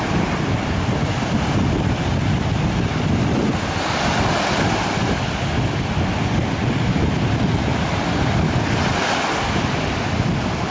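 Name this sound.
sea waves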